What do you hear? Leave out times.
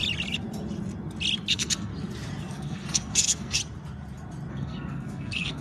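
Caged budgerigars chirping: short, high, scattered chirps.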